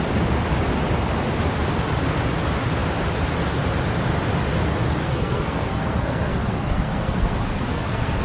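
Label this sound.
creek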